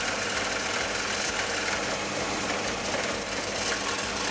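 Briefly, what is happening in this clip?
Milling machine switched on, its milling cutter taking a single pass across a metal block clamped in the vise: steady motor and spindle noise with the scraping of the cut.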